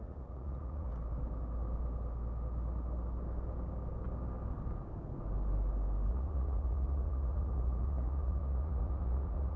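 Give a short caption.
Scania R450 truck's 13-litre inline-six diesel droning steadily while driving, heard from inside the cab along with road noise.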